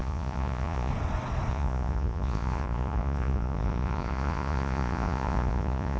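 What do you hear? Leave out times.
Volvo VNL semi-truck at highway speed, about 100 km/h, heard from outside the cab: loud, steady rumble of wind, tyres and engine.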